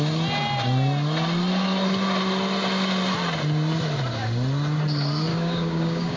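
Suzuki Vitara 4x4 engine revving hard and easing off again and again, its pitch rising and falling several times, as the vehicle works under load through a deep mud pit.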